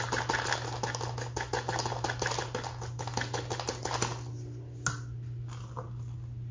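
Raisins dropping from a plastic measuring cup into a stainless steel mixing bowl: a dense patter of small ticks that thins out after about four seconds, with one sharper tap about five seconds in. A steady low hum runs underneath.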